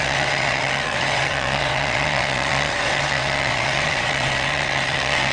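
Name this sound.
tractor engine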